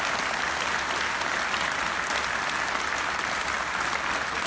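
A large seated audience applauding steadily in a big hall, a dense even clatter of many hands clapping.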